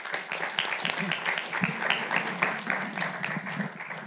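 Audience applauding: dense, overlapping hand claps that start suddenly and die down near the end.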